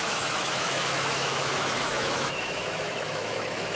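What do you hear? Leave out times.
Heavy vehicle engine running with a steady low drone under a dense, noisy rattle.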